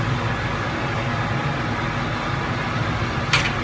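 Steady low machine hum, with one short sharp click about three and a half seconds in.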